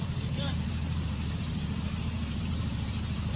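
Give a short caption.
Toyota Land Cruiser engine running as a steady low drone, heard from inside the cabin while the vehicle wades through deep floodwater.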